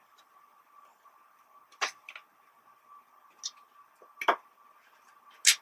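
A few faint, short clicks and rustles of a paper sticker book and its packaging being handled and opened, scattered over a few seconds, over a faint steady tone.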